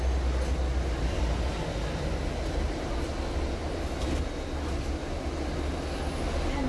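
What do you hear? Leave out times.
Cabin noise on board a moving double-decker bus.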